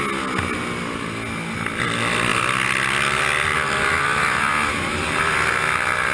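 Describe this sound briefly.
Onboard sound of a pit bike's engine racing.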